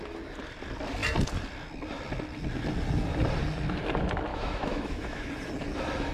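Mountain bike rolling along a dry dirt singletrack: tyres on loose dirt and the bike rattling over bumps, with a couple of sharper knocks.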